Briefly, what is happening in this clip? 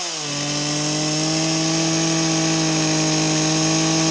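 Stihl two-stroke chainsaw running at high revs while plunge-cutting a mortise into a log.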